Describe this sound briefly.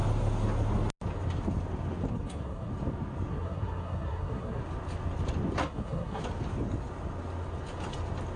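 Fishing boat's engine running steadily with a low drone, under wind and sea noise, with a few faint knocks.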